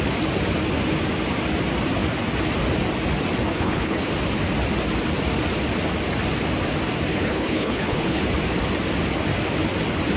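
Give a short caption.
Steady rush of water from a small cascade beside a hot spring pool.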